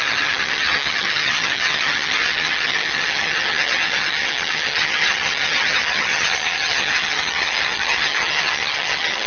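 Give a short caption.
Band sawmill running steadily and sawing a slab off a hard, dry log: a constant high hiss-whine of blade and motor.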